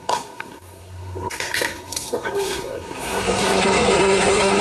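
Electric mixer grinder with a steel jar: a few clinks of the jar and lid being handled, then about three seconds in the motor starts and runs steadily, grinding boiled tomatoes with salt.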